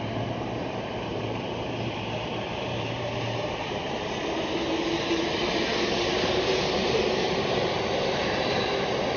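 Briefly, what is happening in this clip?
A train running through a railway cutting.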